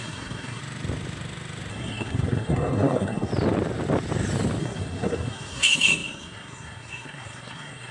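Road travel heard from a moving motorcycle: steady engine hum with wind rushing on the microphone, loudest in the middle. A vehicle horn beeps once, briefly, about five and a half seconds in.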